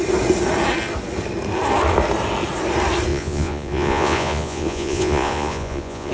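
Hands squeezing and pressing loose cornstarch, its packed powder crunching and squeaking in soft swells about once a second, five or six times.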